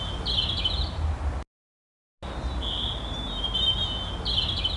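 Birdsong ambience: a small bird singing high, quick notes over a low outdoor rumble. It cuts to dead silence about one and a half seconds in, then the same stretch of birdsong starts again and runs on.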